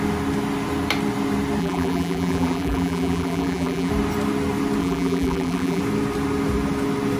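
Steady hum of a kitchen fan motor, with a few low steady tones over an even whoosh. About a second in, a single sharp click of the metal serving spoon against the plate.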